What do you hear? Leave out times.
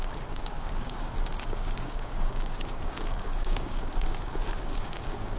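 Redwood model house burning in open flame, the wood crackling and popping.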